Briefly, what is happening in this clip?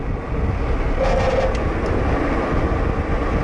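Motor scooter engine running under way, heard from the rider's seat.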